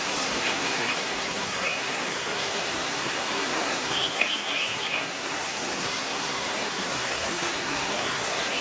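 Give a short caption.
Water from an artificial rock waterfall pouring and splashing steadily onto rocks and into a shallow pool, with short bursts of small birds chirping now and then over it.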